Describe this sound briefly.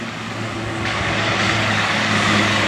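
Miniature ride-on steam train pulling passenger cars, approaching, passing and moving away as it runs on its rails.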